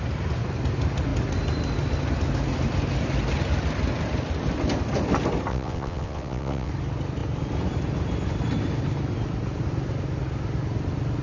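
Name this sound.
tractor engine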